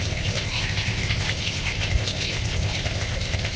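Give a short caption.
A stream of running water pours and splashes onto mushroom pieces in a plastic basket to rinse them.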